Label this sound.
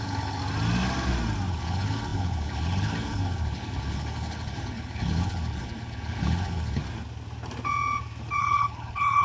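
dump truck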